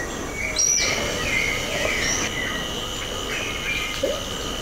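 Rainforest ambience: a steady high insect drone with several short bird chirps and calls over it, the loudest a sharp high call about a second in.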